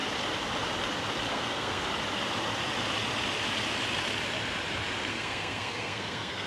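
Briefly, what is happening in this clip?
Water splashing steadily from a public fountain.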